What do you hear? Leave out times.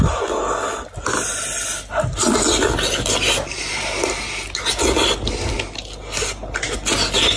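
Close-up eating sounds: wet chewing and mouth noises while meat is torn off a boiled goat's head by hand, with scattered sharp clicks and knocks.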